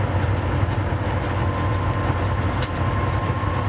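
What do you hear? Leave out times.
ER2 electric multiple unit running, heard from the driver's cab: a steady low hum with faint whines that slowly rise in pitch as the train picks up speed.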